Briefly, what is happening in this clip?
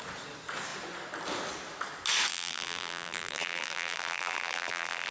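A table tennis ball clicks sharply off the bats and table during a wheelchair table tennis rally.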